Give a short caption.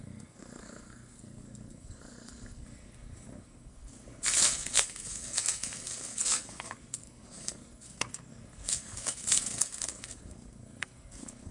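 Kitten purring steadily, a low continuous rumble.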